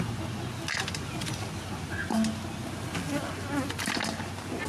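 Chopped herbs and sliced shallot dropped into a large aluminium bowl, giving a few light clicks and taps on the metal: one about a second in, one with a brief ring a little later, and a cluster near the end. Insects buzz steadily throughout.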